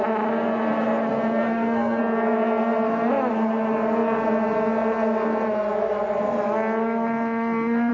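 A long, steady horn note with several tones sounding together, held for about nine seconds and cutting off suddenly near the end.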